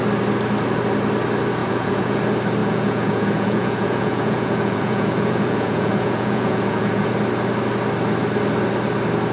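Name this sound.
machine hum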